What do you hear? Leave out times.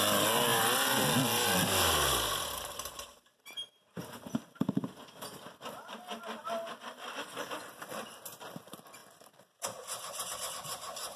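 Volkswagen-engined rail buggies revving hard under load while climbing a steep dirt hill, the engine pitch rising and falling with the throttle.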